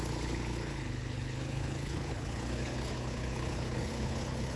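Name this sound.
vehicle engine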